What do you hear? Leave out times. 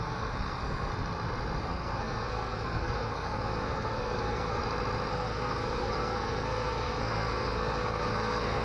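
Kubota MU5501 4WD tractor's diesel engine running steadily as the tractor works a rotavator through flooded paddy mud.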